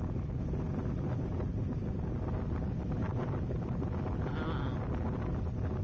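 Wind buffeting the phone's microphone from a moving vehicle: a loud, steady, low rumble of wind and road noise.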